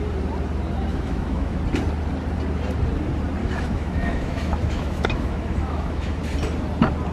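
Outdoor restaurant ambience: a steady low rumble with faint voices in the background, and a few light clinks as glasses are set down on a wooden table and cutlery is handled.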